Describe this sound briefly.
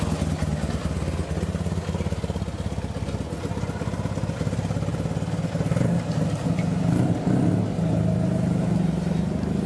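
Toyota Sports 800's air-cooled flat-twin engine running as the car drives off.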